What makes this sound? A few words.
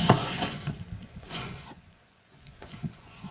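knife chopping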